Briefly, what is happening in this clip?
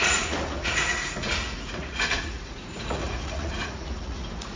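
Mice scurrying and scrabbling over a wooden ramp and plywood platform: irregular light taps, scratches and small knocks, with a few louder clattering bursts.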